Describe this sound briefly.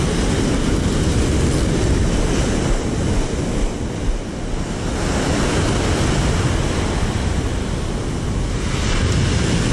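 Waves breaking on the beach, with wind buffeting the camera microphone.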